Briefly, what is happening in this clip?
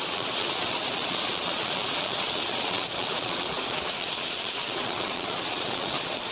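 Hail mixed with heavy rain falling on pavement: a dense, even hiss that holds steady throughout.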